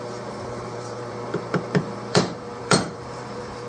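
Three light taps, then two sharp knocks about half a second apart, as a steel forend part is tapped down into its inlet in a walnut gunstock forend. A faint steady hum runs underneath.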